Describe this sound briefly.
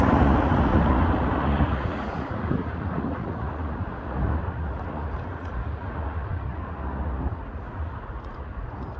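Road traffic driving past: a continuous wash of car noise.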